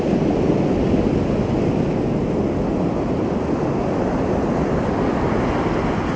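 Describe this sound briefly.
Sea surf breaking and washing in over a flat rock and sand shore.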